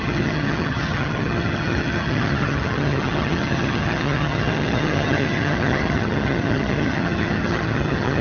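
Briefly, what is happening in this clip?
Intermodal freight train's cars rolling past at close range: a steady rumble and rattle of wheels on the rails.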